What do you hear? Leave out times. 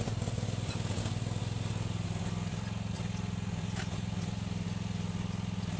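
Diggit EM15 mini excavator's engine running steadily under work, its drone rising and falling slightly as the load changes.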